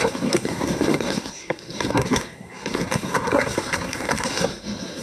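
Green origami paper being folded and creased by hand into a tiny triangle: light paper crinkles and rustles with scattered small clicks.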